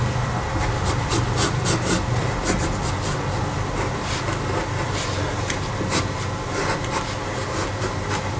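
Wooden graphite pencil scratching faintly across drawing paper in short, irregular sketching strokes.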